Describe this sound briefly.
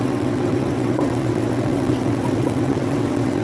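Wooden spatula scraping thick chili paste into a glass jar, soft squelching with a few sharp clicks of utensils against the glass, over a steady low hum.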